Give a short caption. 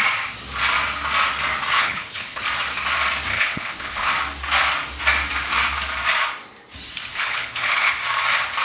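LEGO Power Functions electric motors driving a remote-controlled LEGO cement truck and turning its mixer drum: a steady motor hum under busy clicking and whirring of plastic gears.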